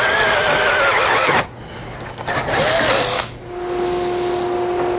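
Cordless drill boring an access hole through melamine-faced particle board, its motor whine wavering under load and stopping suddenly about one and a half seconds in. After a short pause a vacuum starts up and runs with a steady hum as it picks up the chips.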